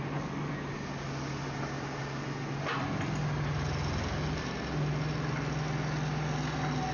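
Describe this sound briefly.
Diesel engine of a Doosan Solar 130W-V wheeled excavator running steadily as it works its hydraulics loading sand.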